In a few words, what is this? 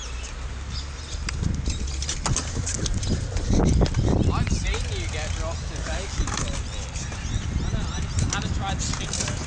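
wheels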